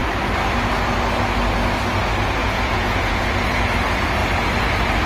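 Steady machinery noise: a continuous low rumble under an even hiss, with a faint steady hum, and no distinct knocks or starts.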